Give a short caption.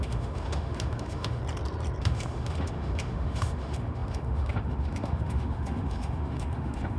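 Shiba Inu eating from a plastic bowl, with many quick, irregular clicks and chewing sounds.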